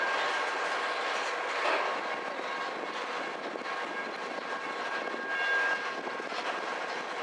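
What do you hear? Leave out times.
Loaded covered hopper cars of a freight train rolling past, steel wheels rumbling and clacking over the rail joints.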